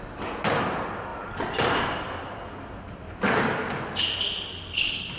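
Squash ball being struck and hitting the court walls in a rally: about four sharp smacks with a ringing echo, with short high squeaks a couple of times in the second half.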